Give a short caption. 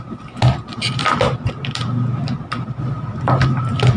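Knife blade slicing cold butter and tapping on a wooden cutting board: irregular light clicks and knocks.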